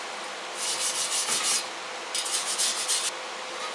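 Scratchy rubbing noise in two bursts of about a second each and a brief third at the end, over a steady hum: fingers rubbing over the phone and its microphone as it is handled.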